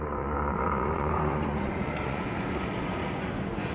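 Steady outdoor city noise: a low, even rumble, with a faint hum over the first two seconds.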